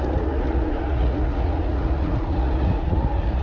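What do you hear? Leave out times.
Wind buffeting the microphone and the rolling rumble of a mountain bike ridden at speed.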